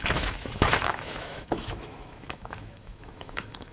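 Sheet of paper being turned over and laid flat, a dry rustle in the first second or so, followed by a few light taps and ticks of the paper being handled.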